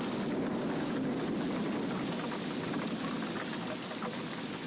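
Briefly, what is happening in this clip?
Heavy rain with thunder rumbling in the background.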